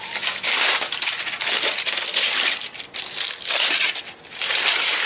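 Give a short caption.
Aluminium foil crinkling and tearing in irregular bursts as it is unwrapped and crumpled off an axe handle.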